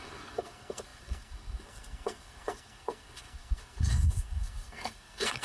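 Wooden craft stick dabbing and scraping glue-soaked toilet paper onto a wooden dollhouse edge: scattered light taps and clicks. About four seconds in there is a dull low thump, the loudest sound, followed a second later by a quick cluster of sharper taps.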